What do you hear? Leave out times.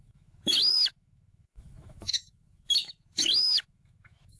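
Buff-banded rail calling, from a looped bird-lure recording.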